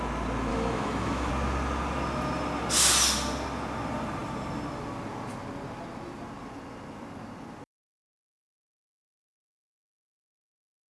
Place du Breuil, Pont-en-Royans, France - Midi à Pont en Royan
center of the village, it is midday the church bell is manifesting itself
Il est midi à Pont en Royan la cloche de l'église se manifeste
7 June